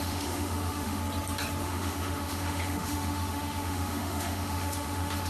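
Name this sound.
dog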